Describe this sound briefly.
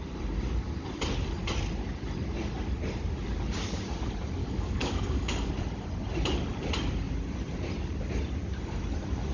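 R68 subway train approaching and running past on an elevated track, a steady rumble that grows louder.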